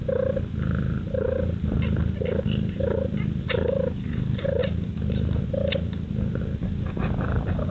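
Mother cat purring faintly and steadily while nursing her newborn kittens, with soft short sounds about once a second over the low purr.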